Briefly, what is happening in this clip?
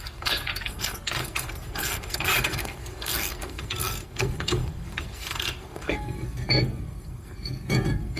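Hand ratchet clicking on the brake caliper mounting bracket bolts, with steel brake parts clinking and scraping as they are handled.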